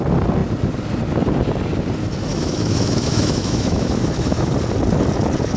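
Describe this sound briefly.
Wind buffeting the microphone of a moving motorcycle over the steady running of motorcycle engines.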